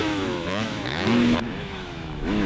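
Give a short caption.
Motocross bikes racing, several engines revving up and down in quick rising and falling sweeps as they pass, with occasional sharp clatters.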